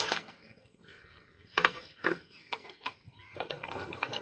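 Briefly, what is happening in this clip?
Metal hand tools and engine parts clinking and clicking as a small stationary engine is worked on by hand.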